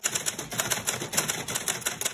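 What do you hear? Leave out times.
Typewriter keys being struck in quick runs of clacking strokes, with short pauses between bursts.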